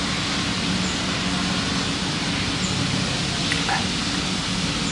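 Steady outdoor background hiss with a low hum under it, and a few faint soft clicks about four seconds in.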